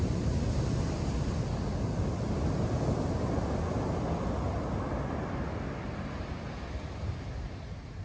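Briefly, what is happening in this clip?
Heavy surf from a large swell breaking on a sandy beach and washing up the sand.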